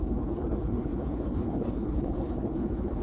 Soundscapes > Indoors
Saloon of an older boat without passengers
Soundscape of the saloon of an older bigger boat. Contains background engine noise and some ambience. Recorded using a phone microphone closer to the "engine side" of the saloon/boat.
Humming, Machinery, Noise